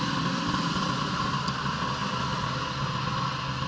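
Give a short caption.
Engine-driven pressure washer running steadily.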